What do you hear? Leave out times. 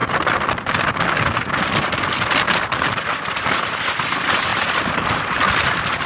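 Wind blowing across the phone's microphone: a steady, loud rushing hiss full of crackles.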